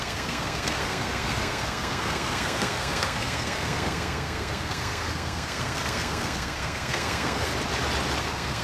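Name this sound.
wind and waves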